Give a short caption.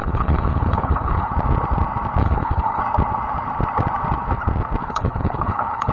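Fat-tire e-bike riding over a gravel trail: tyre rumble and a scatter of gravel clicks and rattles, with a steady whine.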